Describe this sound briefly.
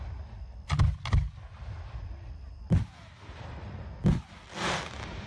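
Aerial firework shells bursting: about six sharp bangs.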